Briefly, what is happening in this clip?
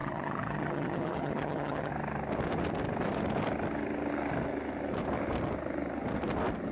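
BK 117 rescue helicopter lifting off and climbing away, its rotor and twin turbines at full power. Rotor downwash gusts across the microphone as it lifts off.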